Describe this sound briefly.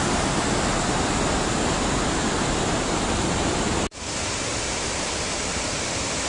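Steady rush of a waterfall and its whitewater cascade pouring over rock.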